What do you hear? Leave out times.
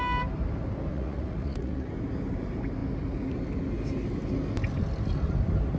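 Road and engine noise heard from inside a moving car: a loud, steady deep rumble.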